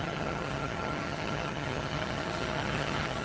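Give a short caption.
Jet airliner engines running.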